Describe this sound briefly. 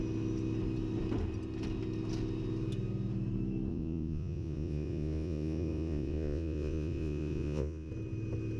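Garbage truck's engine, a Freightliner M2 on natural gas, running steadily while stopped, heard from inside the cab.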